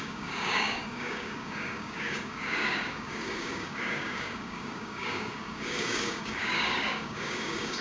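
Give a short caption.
A man's heavy breathing with the effort of dumbbell curls.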